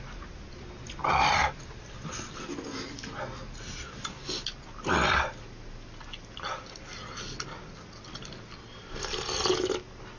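Ramen broth being slurped from a metal spoon: two loud slurps, about a second and a half and five seconds in, and a softer one near the end. Light clicks of the spoon against the bowl come in between.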